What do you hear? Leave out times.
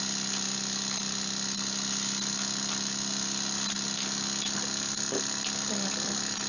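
Small homemade vertical model steam engine running steadily off its vertical boiler: a constant hum under a high steady hiss.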